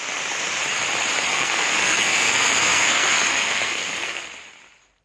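Heavy rain pouring onto a flooded street: a steady rushing hiss that builds a little, then fades away about a second before the end.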